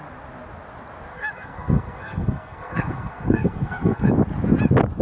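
Sandhill cranes calling: a series of short, rolling, rattled calls repeated every half second or so. From about midway a low rumble grows louder beneath the calls.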